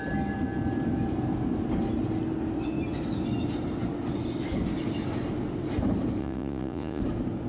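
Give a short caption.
EMD SD38 diesel locomotive drifting slowly out of the engine house, unpowered before its engine is started.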